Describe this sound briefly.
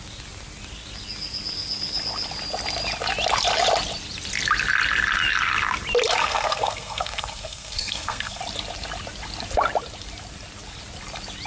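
A string of separate knocks, clinks and short clatters like crockery breaking.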